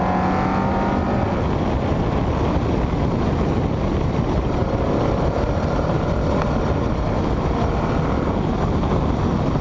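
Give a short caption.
Westfield kit car's engine heard from on board at speed, its pitch climbing several times as it accelerates under a steady rush of wind and road noise.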